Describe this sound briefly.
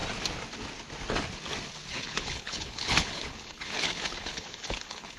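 Footsteps crunching and rustling through undergrowth, irregular small cracks and scuffs with no steady rhythm.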